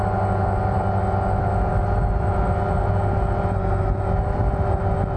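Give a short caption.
DJI Phantom quadcopter's four electric motors and propellers whining steadily in flight, several held pitches over a rushing buzz, heard up close from a GoPro hard-mounted on the frame. The pitches shift slightly now and then as it manoeuvres.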